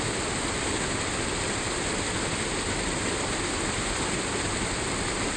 France, Auvergne, WWTP, waterfall, night, insects, binaural
Avermes, France